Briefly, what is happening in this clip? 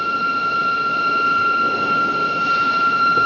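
Forging-shop machinery running.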